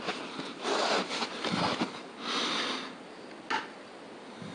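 Handling noise from a die-cast toy truck: a few soft hissing noises in the first three seconds, then one sharp click near the end as the truck's tilting hood is swung open.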